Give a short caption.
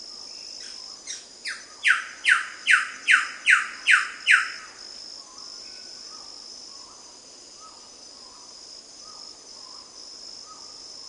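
Wilson's bird-of-paradise calling.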